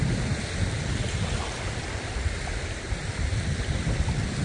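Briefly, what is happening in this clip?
Wind gusting across the microphone: an uneven low rumble over a steady rushing hiss.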